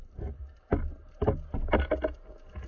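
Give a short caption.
Underwater sound of a spearfishing dive, heard through a camera with the speargun.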